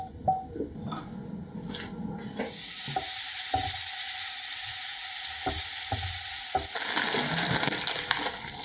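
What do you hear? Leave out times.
Garlic and king oyster mushrooms sizzling in a frying pan on a gas burner, stirred with a wooden spatula.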